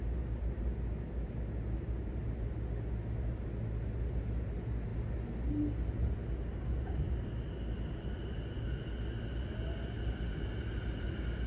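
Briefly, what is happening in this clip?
Running sound heard inside the passenger car of a JR East E233 series 7000-number electric train: a steady low rumble from the wheels and running gear.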